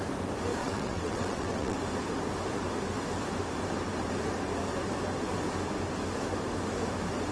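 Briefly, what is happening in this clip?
Steady rushing noise of a Hurtigruten coastal ship under way, heard at the bow: wind and water with a low, even hum beneath, unchanging throughout.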